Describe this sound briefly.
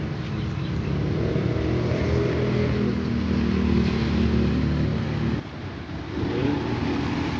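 Road traffic: motorbike and car engines running steadily as they pass along the street.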